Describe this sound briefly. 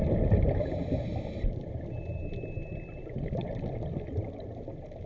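Underwater sound of a scuba diver breathing through a regulator.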